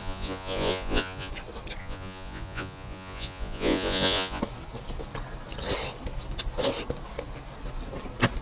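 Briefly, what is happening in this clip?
A person eating beef bone marrow: sucking and slurping marrow from cut bone pieces, with wet chewing and lip smacks. Several louder slurps stand out among many small clicks of fingers and a spoon on the bones.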